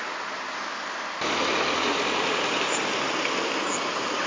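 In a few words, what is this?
bird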